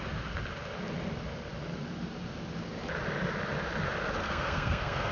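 Wind buffeting the microphone over the rumble of a Onewheel Pint's fat tyre rolling on pavement while riding: a steady rushing noise, with a higher hiss joining about halfway through.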